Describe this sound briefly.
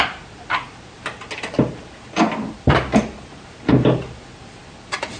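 Metal clicks and knocks from an RCBS single-stage reloading press being worked by hand, with brass cartridges clinking as they are handled while 350 Legend rounds are taper crimped.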